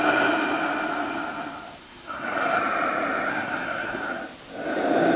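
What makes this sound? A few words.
breathing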